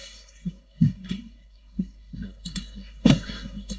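Scattered clicks of a computer mouse, about seven over four seconds, the loudest about three seconds in.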